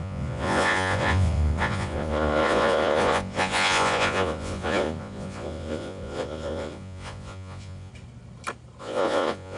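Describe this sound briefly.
Plastic toy garbage truck being worked by hand.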